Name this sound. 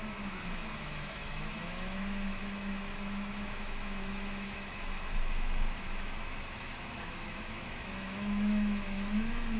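wheel loader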